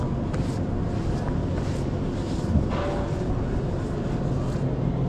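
Steady pizza-kitchen background drone with a low hum, broken by scattered clicks and clatter of work, with a thud about two and a half seconds in.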